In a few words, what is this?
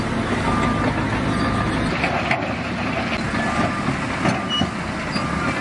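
wheel loader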